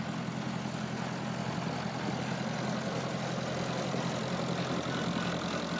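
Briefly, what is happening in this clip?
Massey Ferguson 165 tractor's four-cylinder Perkins diesel engine running steadily as the tractor drives, growing louder as it comes closer.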